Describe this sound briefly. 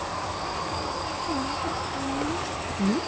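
Night insects, crickets, chirring steadily: a fast-pulsing high-pitched trill, with a thinner high whistling tone that comes and goes.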